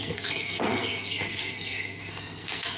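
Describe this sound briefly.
Deck of tarot cards being shuffled by hand to clear it.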